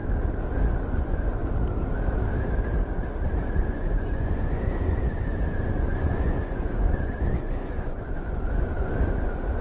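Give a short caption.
A motorcycle riding at speed: the engine runs steadily under a deep rumble of wind on the microphone, with a thin high whine that wavers slightly in pitch.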